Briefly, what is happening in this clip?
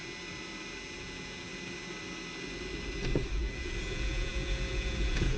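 Cordless impact driver with a small drill bit running, drilling a pilot hole through the plastic loader arm.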